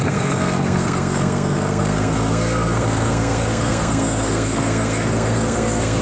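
Side-by-side off-road vehicle's engine running steadily as it drives along a dirt track, with a slight change in pitch about one and a half seconds in.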